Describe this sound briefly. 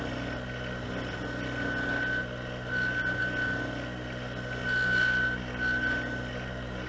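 Homemade wood lathe motor running steadily while a turning chisel is held against the spinning wooden piece, cleaning it up.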